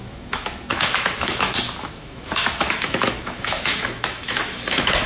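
Bursts of crisp crackling and clicking as hands pull a slice out of a chocolate mille crepe cake, coming in several clusters over a few seconds.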